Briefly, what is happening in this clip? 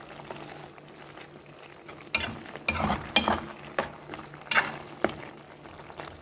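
Chicken adobo simmering and bubbling in its soy-vinegar sauce as it reduces and thickens, while a metal spoon and slotted spatula stir the pieces, clinking and scraping against the pan about a dozen times at uneven intervals.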